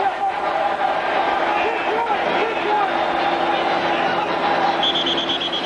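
Stadium crowd noise carried on a television football broadcast: a steady din with indistinct voices in it. A high, shrill, trilling whistle-like tone comes in about five seconds in.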